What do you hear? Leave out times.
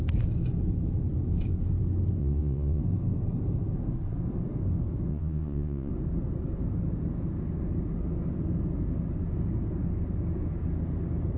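Steady low road rumble from inside a moving car with its windows shut.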